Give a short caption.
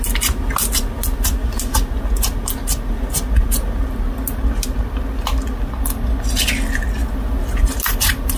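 Clear slime full of fruit-slice pieces being stretched, folded and pressed by hand. It gives faint sticky clicks and pops that come in clusters, with quieter gaps between.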